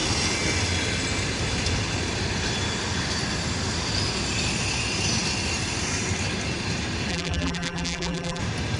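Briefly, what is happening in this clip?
Passenger coaches rolling slowly past on the track behind a shunting locomotive: a steady rumble of wheels on rails.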